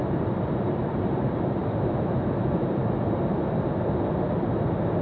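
Steady cockpit noise of an Eclipse 500 light jet in flight: an even rush of airflow over the fuselage mixed with the sound of its twin Pratt & Whitney PW610F turbofans.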